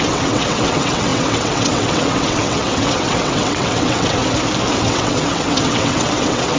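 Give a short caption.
Steady rain.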